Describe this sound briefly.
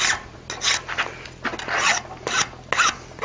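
Hand file rasping across the tips of a forked wrought-iron tongue clamped in a steel bench vise, shaping both tines evenly toward a near point.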